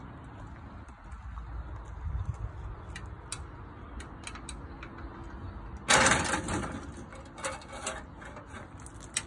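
Metal clicks and knocks from a folding metal step ladder being handled and adjusted at its foot, with one loud clattering clank about five and a half seconds in and a few smaller knocks near the end.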